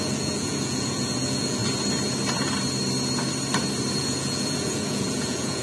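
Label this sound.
excavator engine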